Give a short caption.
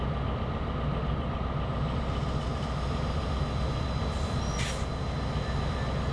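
Diesel locomotive engine running steadily.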